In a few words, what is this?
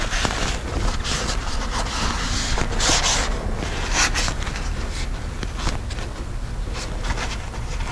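paper towel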